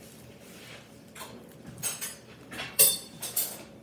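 Handling noise: a few short rubbing and scraping sounds from hands working close to the microphone, the loudest a sharp scrape about three seconds in.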